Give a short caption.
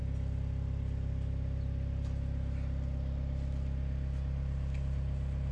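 Gehl AL440 compact wheel loader's diesel engine running at working revs with a whine from its drive.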